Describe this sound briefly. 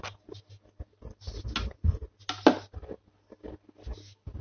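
Scattered small clicks, taps and crackles as eggs are cracked into a stainless-steel mixer-grinder jar of beetroot paste and a steel spoon knocks against the jar, over a faint low hum.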